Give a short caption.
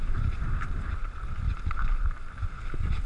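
Mountain bike riding fast down a rough dirt trail: wind buffeting the microphone with a low rumble, frequent knocks and rattles as the bike clatters over rocks and roots, and a steady high whir underneath.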